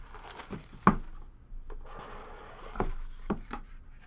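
Plastic shrink wrap being peeled off a trading card box and crinkling in the hands, with a few short knocks as the box is handled, about a second in and twice around three seconds in.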